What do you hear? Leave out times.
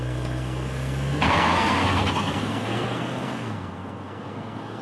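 2016 Mitsubishi Outlander's 2.2-litre turbo-diesel four-cylinder heard at the exhaust.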